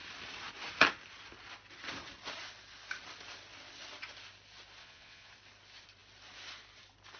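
Soft rustling of a paper napkin as hands and mouth are wiped, with one sharp tap about a second in.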